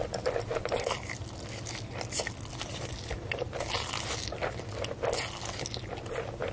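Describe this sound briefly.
Close-miked eating sounds of a person chewing mouthfuls of spicy instant noodles, a run of irregular wet mouth clicks and smacks.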